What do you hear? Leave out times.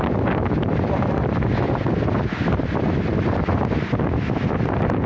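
Whirlwind winds and wind-driven rain: a loud, steady rush, with gusts buffeting the microphone.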